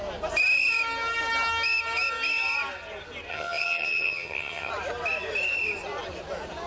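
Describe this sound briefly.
Loud, shrill whistle blasts blown again and again by marchers, about eight short blasts, some in quick succession, over crowd chatter.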